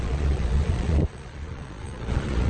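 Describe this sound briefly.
Wind buffeting the microphone over a low street-traffic rumble.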